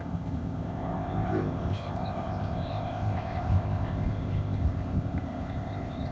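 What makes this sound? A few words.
boat engine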